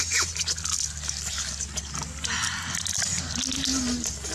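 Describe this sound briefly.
Crunchy biting and chewing of fresh cucumber and cooked crab, heard as repeated crisp cracking bites over a steady low hum.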